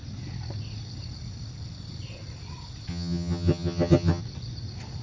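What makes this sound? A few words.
insects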